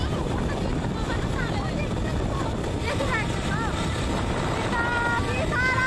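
Wind buffeting the microphone over the rumble of a moving vehicle, with young women's voices shouting and laughing over it, louder held calls near the end.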